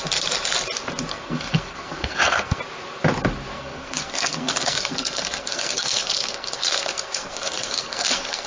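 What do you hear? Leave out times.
Foil trading-card pack wrapper crinkling as it is handled and opened, with scattered short crackles and light taps from cards and cardboard. The sounds are faint.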